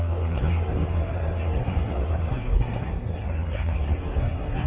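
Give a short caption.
Insects, crickets by the sound of it, droning steadily on one high note, with scattered short chirps above and irregular low rumbling from wind on the microphone.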